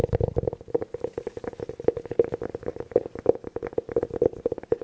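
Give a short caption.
Fingertips tapping rapidly on a hollow cork object held close to the microphones: a dense patter of soft taps, each ringing at the same low, hollow pitch.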